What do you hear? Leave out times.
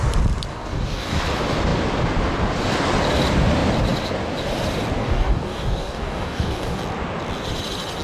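Waves breaking and washing up a pebble beach, with wind on the microphone.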